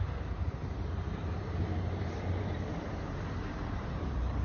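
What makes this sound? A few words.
diesel engine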